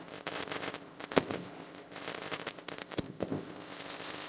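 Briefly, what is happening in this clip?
A multi-shot firework firing, Asgaard C by Original Fireworks.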